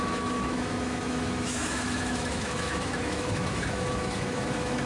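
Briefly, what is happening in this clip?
Hydraulic cardboard baler running: a steady hum from its power unit with several held tones.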